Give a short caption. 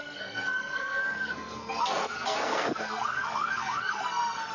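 Several fire truck sirens sounding at once: overlapping slow wails rising and falling, mixed with runs of fast yelping.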